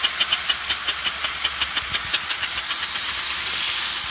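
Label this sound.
flare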